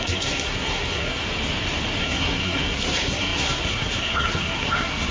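A cleaver knocking a few times on a wooden chopping block as marinated goose is sliced, sharpest just after the start and again around three seconds in, over a steady background rumble and hum.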